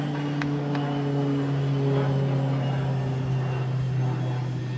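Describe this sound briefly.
A passing engine.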